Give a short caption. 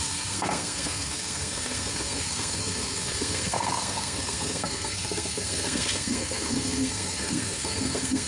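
Kitchen tap running into a plastic bowl in a stainless steel sink while hands swish and rub leafy greens and a tomato in the water, with a few light knocks.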